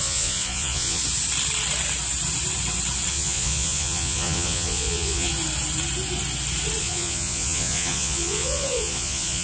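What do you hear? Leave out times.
Prestige Svachh pressure cooker on a gas burner, boiling under pressure with a steady high hiss.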